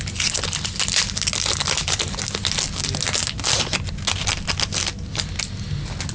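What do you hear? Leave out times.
Foil trading-card booster pack being opened by hand.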